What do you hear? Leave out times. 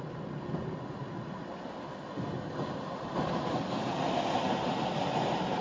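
Road and engine noise from inside a moving car.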